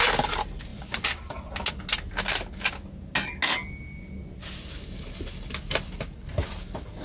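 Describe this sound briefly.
A paper pouch of dry apple crisp topping mix being handled and poured into a bowl.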